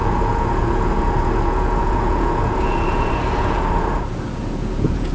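An Audi's electromechanical power-steering motor whirring as it turns the driverless car's steering wheel, over the low rumble of the car rolling slowly. The whir starts just after the beginning and cuts off about four seconds in.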